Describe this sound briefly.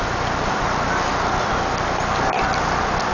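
A dog's claws ticking lightly on concrete as it walks and sniffs, over a steady background hiss.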